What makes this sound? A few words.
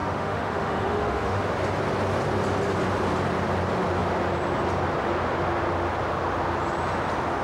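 engine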